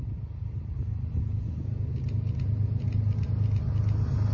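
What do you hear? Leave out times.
Diesel locomotives of a CSX freight train approaching.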